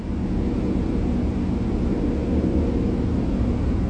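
A steady low rumble of background noise, even in level, with no distinct events.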